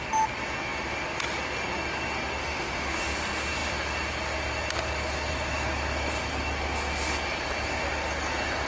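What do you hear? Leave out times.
Two Class 57 diesel locomotives approaching, their two-stroke EMD engines making a steady drone that slowly grows louder.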